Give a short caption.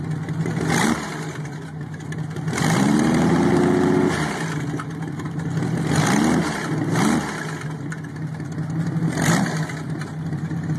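Lincoln Zephyr flathead V12 engine in a custom motorcycle, running through short individual exhaust pipes. It idles and is revved in a few short blips.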